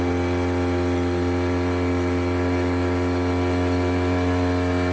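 A 2006 Tohatsu 9.8 hp four-stroke outboard idling steadily at one even pitch. It is being test-run to check the cooling-water flow after a new water-pump impeller was fitted.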